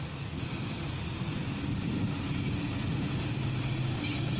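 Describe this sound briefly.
Diesel engines of heavy tanker trucks running steadily close by, a continuous low rumble.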